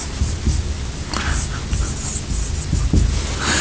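Dry-erase marker writing on a whiteboard: a few faint, short strokes.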